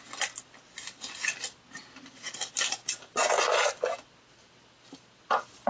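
Small glossy photocards being handled and flicked through by hand: scattered light clicks, a brief rustle of cards sliding against each other about halfway through, and two sharp clicks near the end.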